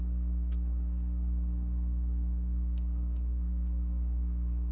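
Loud, steady low electrical hum with a stack of even overtones, unchanging throughout, with a few faint clicks over it.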